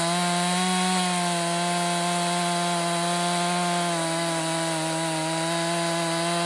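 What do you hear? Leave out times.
Stihl MS261C two-stroke chainsaw with a 3/8-pitch chain cutting through a log at steady high revs under load.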